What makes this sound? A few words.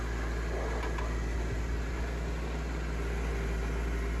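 jeep engine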